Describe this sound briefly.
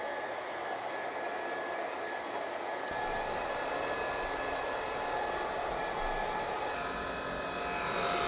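VACLAB X11 Pro cordless stick vacuum cleaner running, a steady high motor whine over the hiss of rushing air. The whine dips briefly a couple of times.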